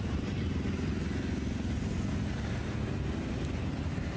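Motorbike engine running close by, a loud steady low rumble, over street traffic.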